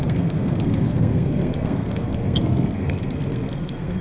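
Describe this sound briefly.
Rain falling, heard from inside a car, with scattered drops ticking on the car body and glass.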